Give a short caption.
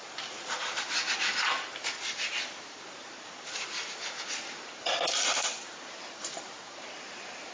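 Kitchen knife chopping a tomato on a plastic cutting board: a run of quick taps.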